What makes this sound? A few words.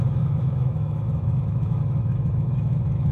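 outboard motor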